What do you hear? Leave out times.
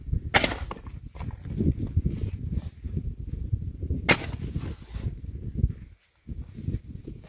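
Digging in hard, stony soil.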